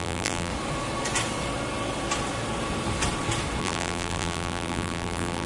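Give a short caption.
Kobelco mini excavator's diesel engine running steadily while it digs.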